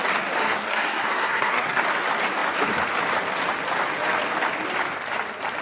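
Applause from deputies in a parliamentary chamber, a dense patter of many hands that thins out and stops near the end.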